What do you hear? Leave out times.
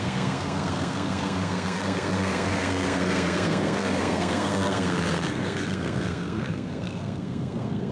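A pack of dirt-track racing motorcycles running hard around the track, engines rising and falling in pitch as they rev and pass.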